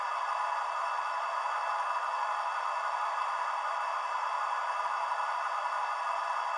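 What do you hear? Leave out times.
Recorded air-compressor sound of a Class 43 HST power car, played by a model train's DCC sound decoder over the idling MTU engine sound. It comes through the model's small speaker, thin and with no bass, as a steady running noise.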